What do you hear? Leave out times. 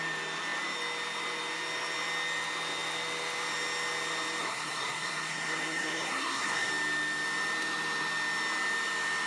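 Sanitaire commercial upright vacuum cleaner running steadily while pushed over carpet, its motor holding a steady high whine.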